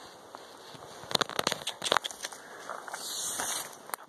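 Dry twigs and rotten wood debris crackling and snapping: a quick run of sharp cracks from about a second in, then a softer rustle near the end.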